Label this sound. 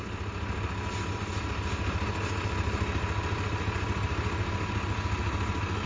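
fire truck engine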